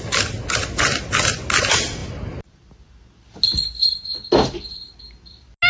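A quick run of about seven sharp clicks over two and a half seconds, then a short high steady tone. Near the end a cat gives one falling meow.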